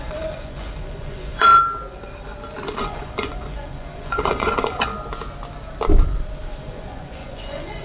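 Red chilies and garlic cloves being put into an empty blender jar: a sharp clink with a brief ring about a second in, a light rattle of handling, and a dull knock about two thirds of the way through.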